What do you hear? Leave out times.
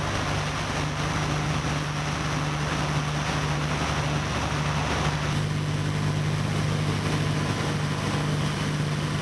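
Radial piston engines of a B-25 Mitchell bomber droning steadily in flight, heard from inside the aircraft. The drone's tone shifts abruptly a few times.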